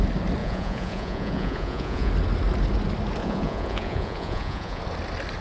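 Steady low rumble of wind buffeting the microphone, with rain falling on canal water.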